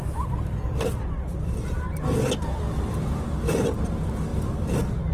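A steady low hum like a nearby engine running, with four short, sharp knocks spaced about a second and a quarter apart.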